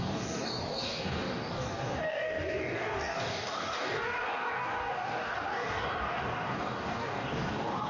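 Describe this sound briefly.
Indoor basketball game: a basketball bouncing on the gym floor as players dribble, with voices in the echoing hall throughout.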